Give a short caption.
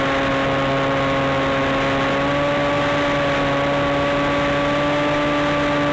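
Motor and propeller of a scratch-built FPV flying wing, heard through its onboard camera: a loud, steady drone over rushing air.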